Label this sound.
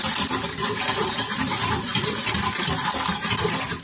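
whisk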